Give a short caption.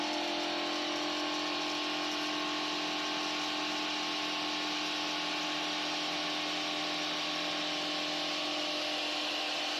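Stainless-steel hammer mill pulverizer running steadily while grinding coffee beans to powder: a constant motor hum with a strong high hiss from the beans being milled.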